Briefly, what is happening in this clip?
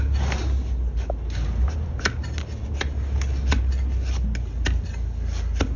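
A heavy cleaver-like blade shaving slices off a donkey's hoof against a metal-topped wooden stool, giving irregular crisp cutting clicks and scrapes. A steady low rumble runs underneath.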